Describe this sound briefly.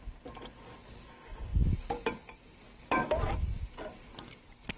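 Hand can opener being worked around the rim of a metal can, giving scattered clicks and clanks with a few dull knocks. Under it, chicken pieces sizzle steadily in a frying pan.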